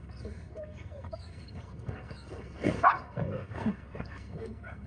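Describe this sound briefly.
Golden retrievers whimpering and whining with short high cries, the excited crying of dogs greeting their returning owner.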